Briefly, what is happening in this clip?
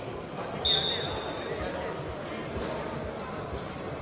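A referee's whistle.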